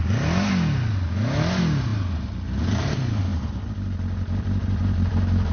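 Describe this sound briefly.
1983 Honda CB1000's inline-four engine idling steadily.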